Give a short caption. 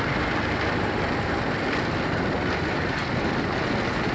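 Motorcycle engine running while riding along a rough gravel road, with road noise.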